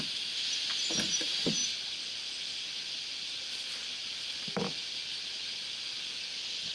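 Four short knocks, the loudest about four and a half seconds in, over a steady high-pitched hiss.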